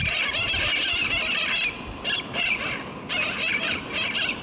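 A flock of birds calling overhead: rapid, high chattering calls, dense for about two seconds and then coming in short bursts with brief gaps between them.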